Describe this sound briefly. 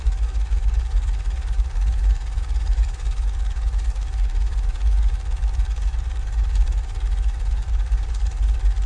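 Steady low rumble with a faint steady hum above it, unchanging throughout.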